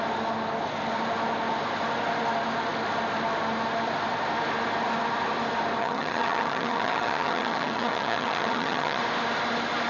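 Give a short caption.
Forage harvester chopping standing maize, its cutterhead and crop blower running with a steady, loud mechanical whine made of several held tones.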